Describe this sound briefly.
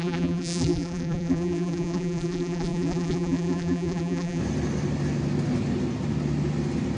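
Diesel passenger train running, heard from inside the carriage: a steady engine drone over the rumble of the wheels on the rails, its pitch shifting a little now and then.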